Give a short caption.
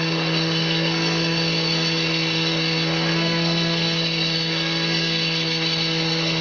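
Two-stroke gas cut-off saw cutting a notch into a stone veneer panel for the step.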